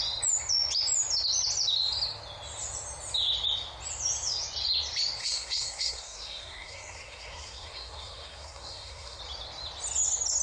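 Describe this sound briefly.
Songbirds singing and chirping in repeated bursts of short high phrases and fast trills, with quieter gaps between, over a faint steady background hiss.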